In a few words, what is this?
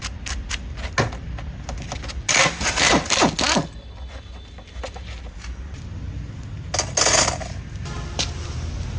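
metal tools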